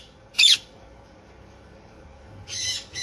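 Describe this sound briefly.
Indian ringneck parakeets squawking.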